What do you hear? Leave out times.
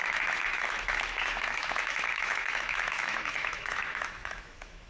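A group of people applauding.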